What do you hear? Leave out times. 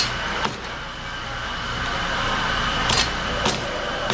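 Chinese cleaver chopping filefish into pieces on a plastic cutting board: sharp chops in short runs of two to four strokes with pauses between, over a steady background hum.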